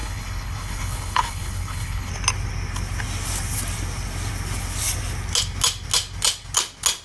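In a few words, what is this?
hammer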